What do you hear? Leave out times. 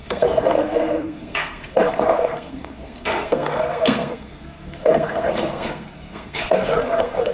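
Steel ladle stirring a pot of rice-flour dumplings in coconut milk.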